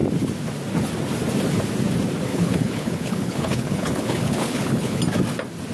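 Wind buffeting the microphone, a steady rumbling rush with a few faint light ticks in the middle.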